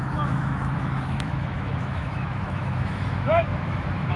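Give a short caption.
Outdoor field ambience.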